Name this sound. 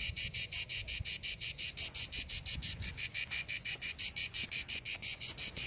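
cicada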